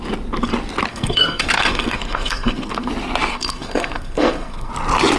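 Close-up eating sounds: chewing and crunching on fried food, with small clicks and rustles of handling food and packaging. One sharp, ringing clink comes a little under one and a half seconds in.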